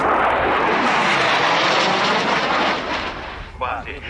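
Lockheed Martin F-117 Nighthawk's two non-afterburning General Electric F404 turbofans during a flypast: a loud jet rush that builds at once, holds, and fades about three seconds in.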